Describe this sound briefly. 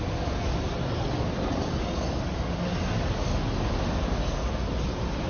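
Freight train of autorack cars rolling past close by: a loud, steady rumble of steel wheels on rail.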